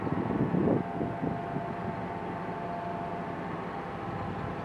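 Engine running steadily: a drone with several held tones, and a brief louder surge about half a second in.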